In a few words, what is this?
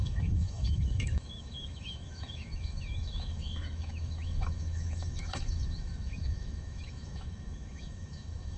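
birds, cutlery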